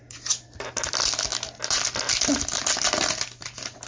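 Foil trading-card pack wrapper crinkling as it is torn open and pulled off the cards: a dense crackle lasting about three seconds, starting about a second in.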